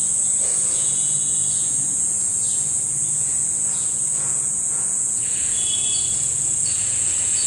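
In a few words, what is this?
insects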